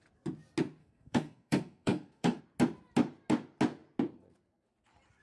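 Hammer blows, about a dozen sharp strikes in quick succession at roughly three a second, stopping a little past three and a half seconds in.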